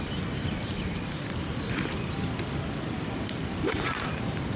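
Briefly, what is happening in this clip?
A 52-degree wedge strikes a golf ball off the turf.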